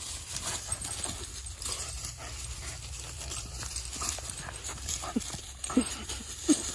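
Two dogs play-wrestling on dry fallen leaves: paws scuffling and crackling through the leaves throughout, with three brief vocal sounds from the dogs a little after halfway.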